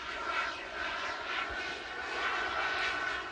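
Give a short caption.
Four JetsMunt M166 model jet turbines on a large radio-controlled Airbus A380 running in flight with a steady high whine.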